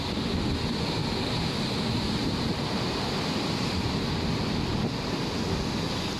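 Rough, storm-driven sea churning and breaking in whitecaps and foam beside a cruise ship, a steady rush of water, with strong wind buffeting the microphone.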